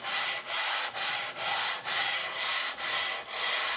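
Cast-iron side of an old Record hand plane being rubbed back and forth on abrasive wet/dry paper, an even gritty scraping in regular strokes at about two and a half a second. The strokes are dressing the plane's rough factory-ground sides flat.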